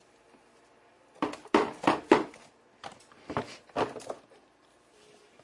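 A quick run of about eight sharp plastic clunks and clatters over some three seconds, from the Shop-Vac wet/dry vacuum's lid and canister being handled as it is opened.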